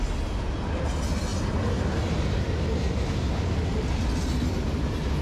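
Freight cars of a mixed manifest train (boxcars, hoppers, tank cars) rolling past at about 50 mph: a loud, steady rumble of steel wheels on the rails.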